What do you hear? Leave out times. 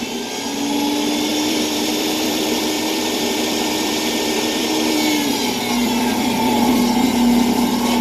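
Table saw running and ripping a board lengthwise, the motor loaded by the cut and drawing about 20 amps.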